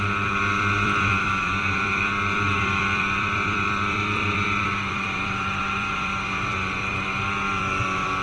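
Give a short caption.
Snowmobile engine running steadily at a cruise while riding through snow.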